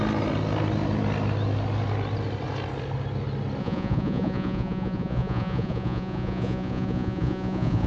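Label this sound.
zebra finch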